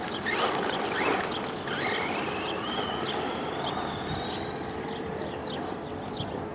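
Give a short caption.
Brushless electric RC monster truck (41,000 RPM brushless motor) driving on dirt and gravel: a high motor whine glides up and down in pitch with the throttle, along with gravel noise and a few sharp knocks.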